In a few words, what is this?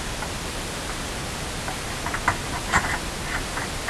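bobsleigh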